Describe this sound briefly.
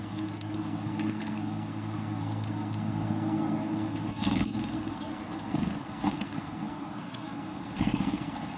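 Outdoor winter ambience at a ground feeding spot.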